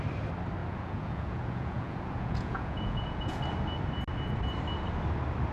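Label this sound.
traffic noise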